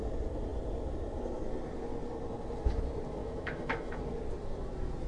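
Steady low mechanical hum in a small cabin, with a few light clicks near four seconds in as a glass shower door is handled and pushed shut by its metal handle.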